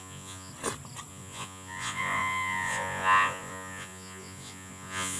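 A rooster crowing once, a drawn-out call of about a second and a half, with scattered sharp clicks and smacks of someone eating with his hands.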